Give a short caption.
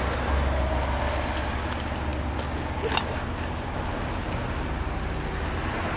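Open-air ambience during a silent tribute: a steady low rumble with scattered small clicks and rustles.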